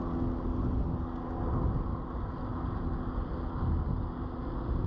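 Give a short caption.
Steady rumble of wind on the microphone and tyre and road noise from a bicycle riding through city traffic on wet pavement, with cars passing.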